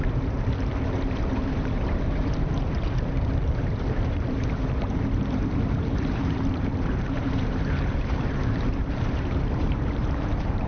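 Steady roar of airliner jet engines mixed with wind rumbling on the microphone, with a constant low hum running under it.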